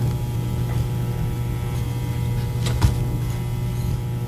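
Steady low hum with faint held tones above it, and a single soft click about three seconds in.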